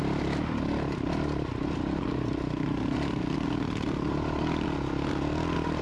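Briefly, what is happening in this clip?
Honda CRF450-series dual-sport motorcycle's single-cylinder engine running steadily as the bike is ridden over a rocky dirt trail, with some clatter from the rough ground.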